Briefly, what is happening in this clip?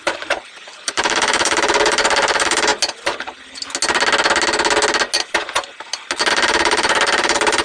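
Hammer blows on a metal cup washer held in a bench vise, folding its lip over a new tie bar bush.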